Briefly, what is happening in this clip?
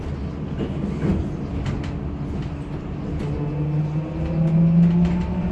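Inside a trolleybus as it pulls away and picks up speed: the electric traction drive whines.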